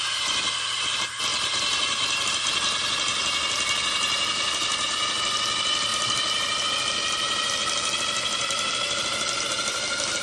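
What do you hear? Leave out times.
Paper model boxer-twin engine running on air from a balloon with its flywheel removed: a steady airy whine in several pitches over a hiss.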